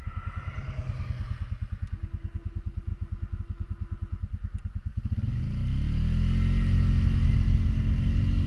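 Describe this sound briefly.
Polaris Sportsman 500 HO ATV's single-cylinder engine idling with an even, pulsing beat.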